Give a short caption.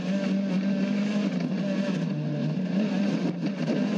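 Engine of a WRC rally car heard from inside the cabin, running hard at high revs.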